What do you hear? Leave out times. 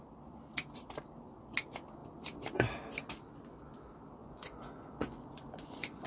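Small secateurs snipping through the hard, dried stems of a dahlia tuber clump: a series of sharp clicks at uneven intervals.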